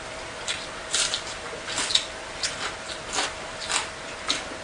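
Crispy fried pork belly crackling crunching in a string of short, sharp crunches, roughly one every half second.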